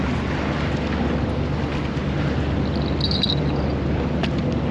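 Steady wind noise buffeting the microphone, a low, even roar, with one brief high chirp about three and a half seconds in.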